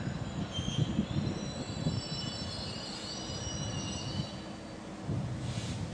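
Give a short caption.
Freightliner Class 66 diesel locomotive hauling a freight train.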